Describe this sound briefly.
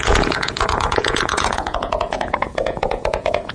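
Sound-poetry recording of the audio-poème kind: a dense, irregular stream of rapid clicks and pops, electroacoustically manipulated.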